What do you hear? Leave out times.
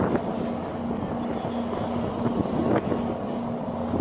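Wind buffeting the microphone over a steady low hum of boat engines.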